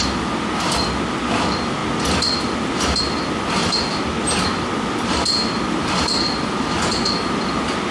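Steady, even ticking, about four ticks every three seconds, like a clock, over a faint steady hum.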